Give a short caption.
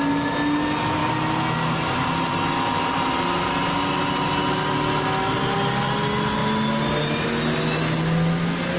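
De Havilland Otter floatplane's engine and propeller heard from inside the cockpit.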